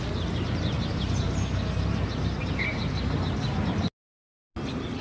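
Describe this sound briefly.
Wild birds chirping and calling in the open, a string of short chirps and quick rising notes.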